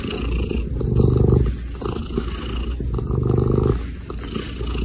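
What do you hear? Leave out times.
Domestic black cat purring close up while being stroked, a contented purr.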